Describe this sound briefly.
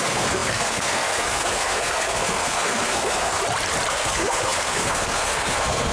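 Flowing river water, a steady rushing hiss.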